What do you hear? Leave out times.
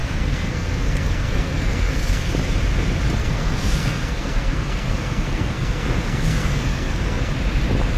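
Steady road noise inside a car's cabin while it drives along a highway.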